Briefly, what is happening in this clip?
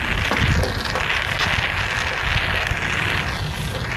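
Oxygen-propane torch flame hissing steadily as solder is melted along the seam of a radiator tank, with occasional faint crackles.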